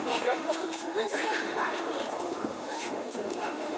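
Indistinct voices of people talking nearby, not close to the microphone, with a few light clicks.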